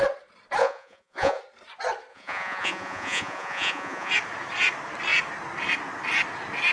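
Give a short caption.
A succession of different animal calls cut one after another.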